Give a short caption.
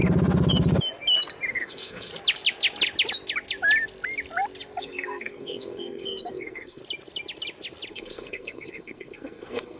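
Small birds chirping continuously in quick, repeated notes.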